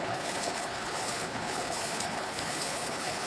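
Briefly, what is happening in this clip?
1983 New Holland combine harvester with its Fiat diesel engine running steadily while cutting and threshing wheat, a constant mechanical hum and hiss.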